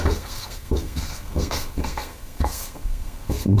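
Felt-tip marker writing on a whiteboard: a quick run of short, irregular strokes as handwritten words are added.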